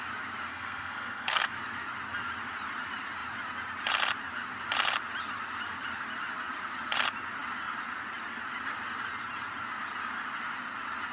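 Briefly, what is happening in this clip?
A huge flock of greater white-fronted geese flying in to roost, calling continuously in a dense chorus of overlapping honks.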